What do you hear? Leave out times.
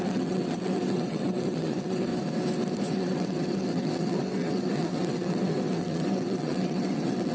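Steady cabin noise of an IndiGo Airbus A320-family airliner moving on the ground with its jet engines at low power: an even hum with a steady engine tone and a faint high whine.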